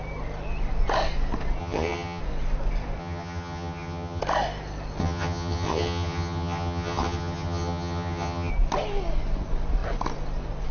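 Tennis rally: a ball struck back and forth with rackets, about seven sharp hits spaced one to two seconds apart.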